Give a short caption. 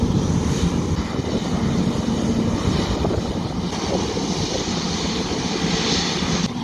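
Airbus A350's Rolls-Royce Trent XWB turbofans running at taxi power: a steady jet rumble and hiss as the airliner taxis.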